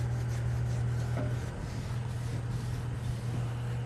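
A wide paintbrush scrubbing paint onto the rough concrete wall of a grain silo, a scratchy rubbing sound over a steady low hum.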